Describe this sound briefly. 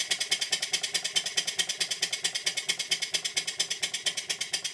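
Stuart Models 5A single-cylinder model steam engine running on compressed air while being run in: a steady stream of rapid, even exhaust beats with a hiss.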